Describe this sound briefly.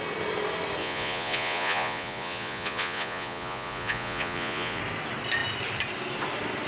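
Long slotted metal ladle knocking and scraping against a large aluminium cooking pot as a big batch of biryani rice is stirred.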